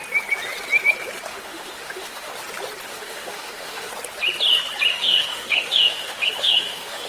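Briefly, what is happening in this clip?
Water pouring out of a culvert pipe into a channel, a steady rushing wash.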